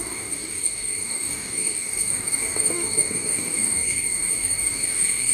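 Steady high-pitched chorus of insects droning without a break, in several unwavering tones.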